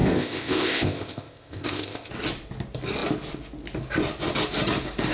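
A knife blade slitting and scraping along the packing tape on a cardboard box, in a series of short scraping strokes, with the tape and cardboard rubbing and crackling.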